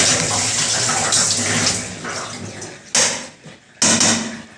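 Tap water running into a steel pan as it is rinsed, fading out after about two seconds, then three sharp metallic clanks from the pan.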